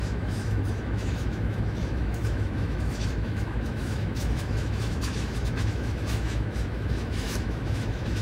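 Paper towel rubbing and scrubbing carbon fouling off a shotgun part, a faint run of scratchy wiping strokes over a steady low hum.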